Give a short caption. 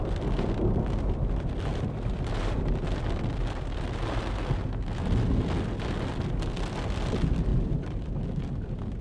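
Heavy rain pouring down with thunder rumbling deep underneath.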